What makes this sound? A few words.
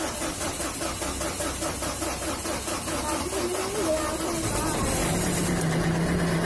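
car engine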